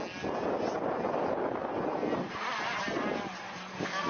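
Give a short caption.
Two-stroke engines of gearbox racing karts at racing speed. The engine pitch rises and falls repeatedly as the karts brake, shift gear and accelerate.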